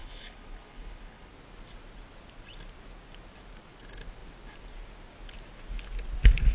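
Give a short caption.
Scattered faint crunches and rustles of someone moving about in deep powder snow.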